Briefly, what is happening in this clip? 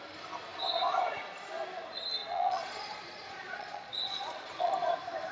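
Voices of coaches and spectators calling out, echoing in a large arena during a wrestling bout.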